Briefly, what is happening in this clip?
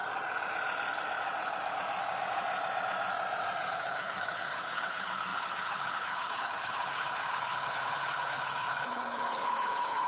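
A model Class 50 diesel locomotive's sound decoder plays its English Electric 16-cylinder engine through an upgraded speaker. The engine runs steadily with a whine that slowly falls in pitch.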